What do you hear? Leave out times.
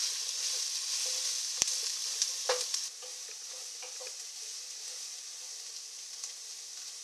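Diced onion and bell pepper sizzling in olive oil in a square pan, with a wooden spoon stirring and scraping, giving scattered clicks and knocks against the pan.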